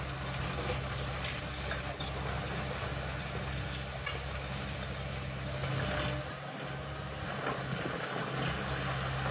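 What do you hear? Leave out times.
CAT 307E mini excavator's diesel engine running with a steady low drone, with scattered clanks and scrapes as the bucket works through rocky gravel.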